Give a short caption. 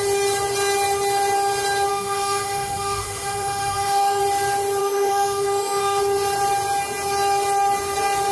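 Six-spindle CNC wood carving router running, its spindles whining at one steady pitch with a noisy hiss of the bits cutting wood underneath.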